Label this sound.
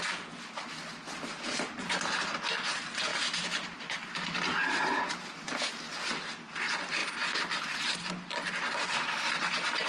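emery cloth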